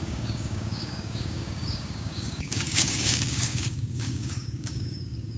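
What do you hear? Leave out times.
Wild birds calling in trees.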